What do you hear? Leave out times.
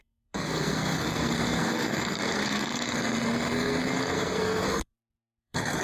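A wheel loader's diesel engine running as its bucket tips mud and garbage into a dump truck's bed.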